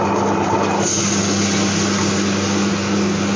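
Tabletop wet grinder running steadily: its motor hums while the stone rollers turn in the steel drum, grinding soaked rice.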